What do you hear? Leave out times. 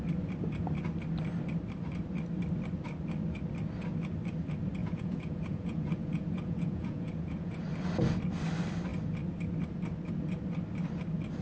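A mechanical countdown timer ticking steadily and quickly, faint over a low room hum.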